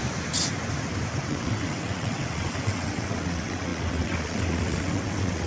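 Steady city street traffic noise, a low rumble of passing vehicles, with a brief sharp click less than half a second in.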